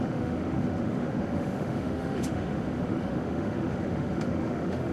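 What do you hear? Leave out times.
Airliner cabin noise in flight: a steady, even drone of engines and rushing air, strongest in the low range.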